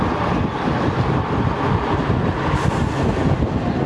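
Open-top classic bus running along at road speed, its engine a steady rumble heard from the open upper deck, with wind buffeting the microphone.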